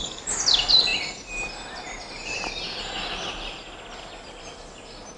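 Woodland songbirds singing: whistled phrases, one sliding down in pitch about half a second in, then fainter trills over a steady background hiss.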